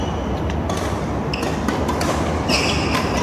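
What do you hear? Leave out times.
Badminton rally: cork-based feather shuttlecock struck sharply by rackets again and again, with short high squeaks of shoes on the court floor.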